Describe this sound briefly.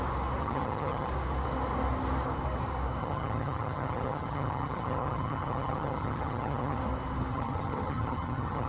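Interior noise of a JR East E721-series electric train running: a steady low rumble of the wheels on the rails under a hum of steady low tones.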